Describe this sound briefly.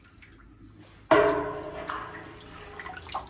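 Plant-dye bath sloshing and dripping in a stainless steel pot as wet yarn skeins are lifted out and worked with a stick.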